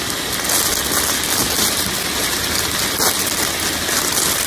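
Steady sizzling hiss from a hot, steaming frying pan on a portable gas stove, with a plastic vegetable bag crinkling and one sharp click a little over two and a half seconds in.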